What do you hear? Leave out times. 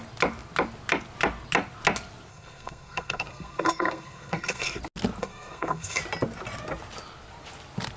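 Large kitchen knife chopping pineapple on a wooden chopping board.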